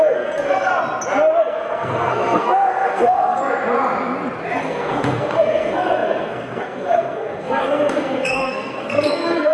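Basketball dribbled on a hardwood gym floor amid indistinct shouting from players and spectators, echoing in a large gym. Sneakers squeak sharply on the court several times near the end as play moves.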